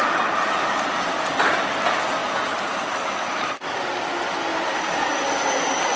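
Steady street traffic noise, then an electric low-floor tram rolling into a stop on its rails, a faint steady whine over its running noise. The sound breaks off briefly about four seconds in.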